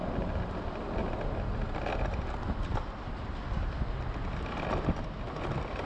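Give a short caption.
Continuous road rumble and wind noise from an Okai ES400A electric kick scooter rolling over city streets, with car traffic around it and a couple of short knocks from the ride.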